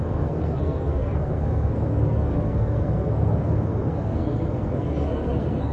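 Distant diesel locomotives hauling a freight train, a steady low rumble heard from across the water. A few bird chirps sound about a second in and again later.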